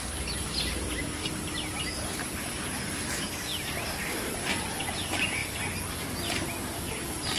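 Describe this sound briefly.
Outdoor ambience: a steady high-pitched tone over scattered light clicks and taps.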